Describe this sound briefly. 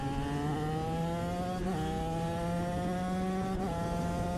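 Two-stroke engine of a TM SMR 125 supermoto pulling steadily under acceleration, its pitch climbing slowly with three brief wobbles.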